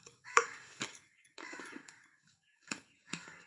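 Clicks and knocks of a green plastic lid being pressed and twisted onto a clear plastic container that will not close properly; several separate sharp clicks, the loudest about half a second in.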